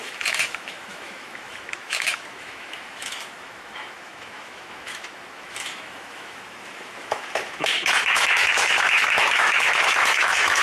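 A few isolated sharp clicks in a quiet room. Then, about seven and a half seconds in, an audience breaks into applause, loud and steady.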